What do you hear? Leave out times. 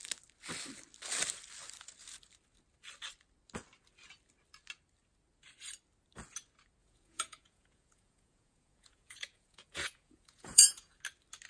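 Heavy canvas being handled and unfolded.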